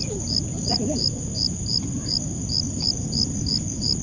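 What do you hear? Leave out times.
Insects, likely crickets, calling steadily.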